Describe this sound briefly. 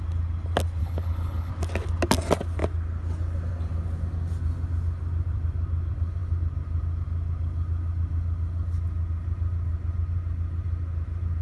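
Pickup truck engine and road noise heard from inside the cab: a steady low rumble.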